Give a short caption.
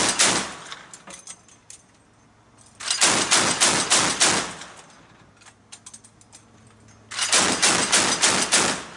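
Mk 38 25 mm naval gun, an M242 Bushmaster chain gun, firing on automatic in short bursts of several rounds each.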